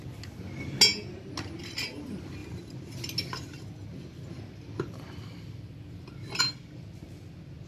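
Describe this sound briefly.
Steel parts of a tractor starter motor clinking and knocking as they are handled and fitted together: armature, pinion drive and housings.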